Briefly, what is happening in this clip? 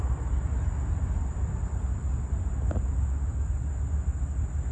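Evening insect chorus: a steady, high-pitched, unbroken ringing over a low steady rumble.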